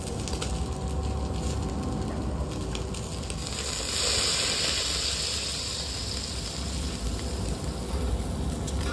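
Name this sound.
grilling food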